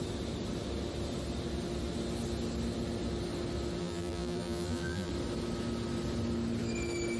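Hydraulic scrap metal baler running: a steady mechanical hum with two held tones that grow stronger near the end, and a few short high squeals in the second half.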